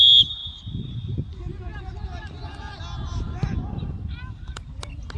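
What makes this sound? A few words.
whistle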